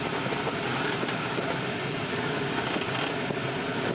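Steady rush of airflow in a glider cockpit on a winch launch, with one short sharp sound right at the start.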